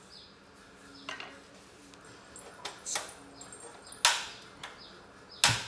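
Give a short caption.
Cleaver chopping through fish on a wooden cutting board.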